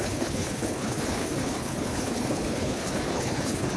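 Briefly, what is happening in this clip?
Small fountain jets splashing and trickling into a shallow pool, over a steady hum of background traffic and city noise.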